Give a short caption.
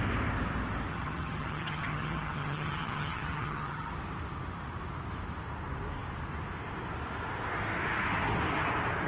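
Street traffic.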